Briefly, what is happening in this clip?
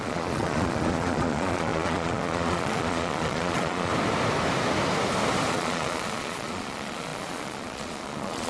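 Ocean surf: waves breaking and washing up the shore, a rushing noise that rises and falls back in three long swells.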